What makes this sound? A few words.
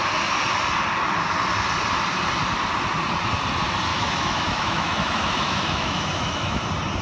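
jet airliner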